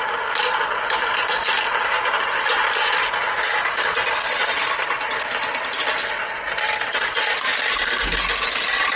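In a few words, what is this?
marble run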